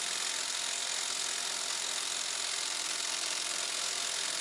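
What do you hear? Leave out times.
Battery impact tool hammering on a bolt together with a battery oil pulse wrench pulsing.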